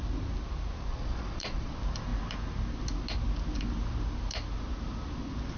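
A handful of short, light clicks at irregular intervals over a faint, steady low hum.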